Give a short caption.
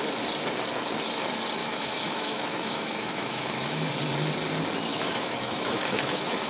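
A string trimmer's small engine running steadily as it cuts weeds along a paved edge, with a hissy, buzzing cutting sound.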